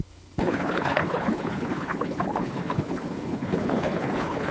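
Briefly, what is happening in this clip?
A small open fishing boat's engine running steadily at constant speed.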